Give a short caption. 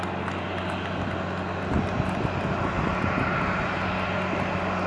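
Boeing 737-800 jet engines running at taxi power as the airliner taxis.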